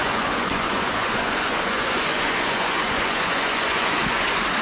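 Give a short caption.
Creek water rushing over rocks, a steady noise.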